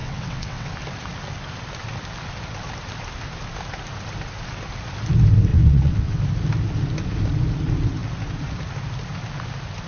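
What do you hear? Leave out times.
Steady rain with thunder rumbling.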